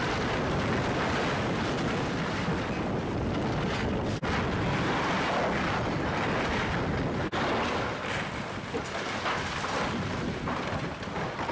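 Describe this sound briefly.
Komatsu hydraulic excavator demolishing a wood-frame building.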